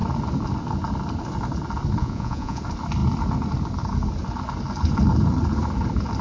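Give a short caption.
Heavy rainstorm.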